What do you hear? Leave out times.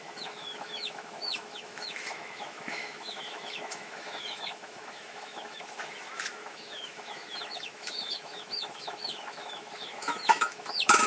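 Small birds chirping steadily.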